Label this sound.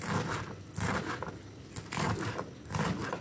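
knife chopping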